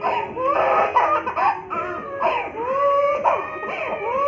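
Baby crying hard in repeated wails, some drawn out and rising in pitch, in distress while its earlobe is being pierced.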